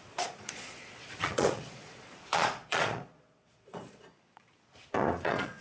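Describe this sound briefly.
A cold-rolled steel holdfast and a board knocking against a thick wooden workbench top: irregular sharp thunks as the holdfast is worked loose, pulled from its hole and laid down on the bench.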